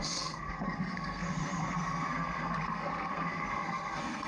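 Muffled underwater ambience picked up through a dive camera's housing: a steady wash of water noise, with a brief hiss just after the start.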